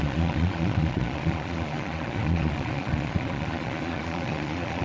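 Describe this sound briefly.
Heavy diesel truck engines running steadily: a truck-mounted crane's engine and a transit concrete mixer truck.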